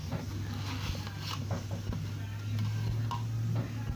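A clock ticking about once a second, sharp even clicks over a steady low hum.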